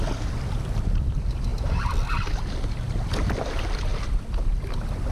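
Wind buffeting the microphone with a heavy low rumble, while choppy sea water splashes against a kayak's plastic hull a couple of times.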